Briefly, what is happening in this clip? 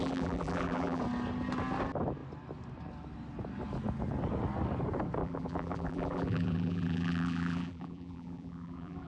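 Off-road race car engine revving hard, its pitch climbing in each gear and dropping at each shift, again and again.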